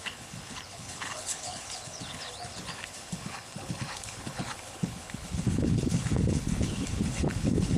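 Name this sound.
horse hooves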